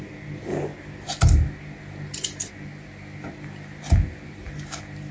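Metal kitchen tongs clicking as baked meatballs are lifted from a baking tray and set into a pot of tomato sauce, with two soft thuds as meatballs land, a little under one and a half seconds in and again about halfway through.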